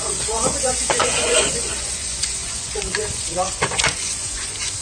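Food sizzling as it fries in a pan while a utensil stirs it, knocking against the pan in several sharp clinks; the loudest comes about four seconds in.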